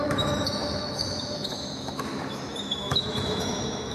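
Basketball bouncing on an indoor court during play, a few separate bounces, with high squeaks from players' shoes over the hall's background noise.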